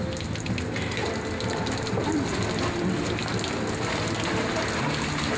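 Ice cubes clinking and rattling in a plastic bag as the ice is handled and shaken out, with the bag rustling: a patter of small scattered clicks.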